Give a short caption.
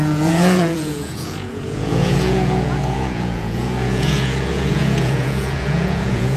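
Engines of 1000cc-class side-by-side UTVs racing on a dirt track, their pitch rising and falling as the drivers rev up and back off, over a steady low drone.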